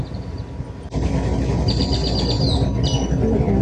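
Small birds chirping: a short run of rapid high notes shortly after the start and a longer rapid trill around the middle, then a brief call, over steady background noise that steps up abruptly about a second in.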